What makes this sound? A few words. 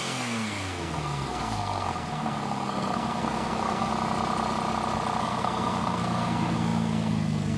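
car engine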